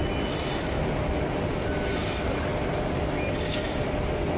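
Metro ticket vending machine dispensing travel cards and change: short hissing bursts from its mechanism about every second and a half, over a steady background rumble.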